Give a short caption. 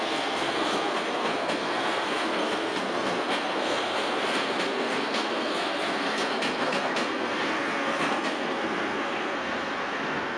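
New York City subway train accelerating out of the station.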